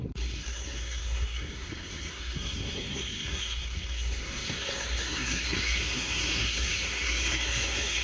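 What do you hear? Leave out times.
Wind buffeting the microphone outdoors: a steady low rumble with a hiss on top.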